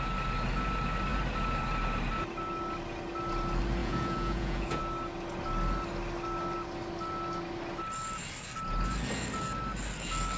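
Truck reversing alarm beeping at an even pace over a heavy vehicle's low engine rumble. A steady hum joins from about two and a half seconds in and stops about eight seconds in.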